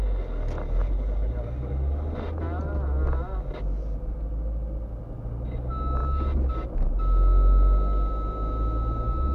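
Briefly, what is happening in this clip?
Car cabin sound of a car driving: engine and road rumble, heaviest at low pitch.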